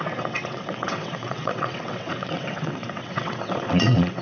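Ladle stirring moringa leaves into a pot of simmering soup, with light scraping and small clinks against the metal pot. A louder sound comes about four seconds in.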